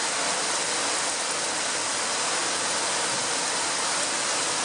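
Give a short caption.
Heavy rain pours steadily in a severe thunderstorm.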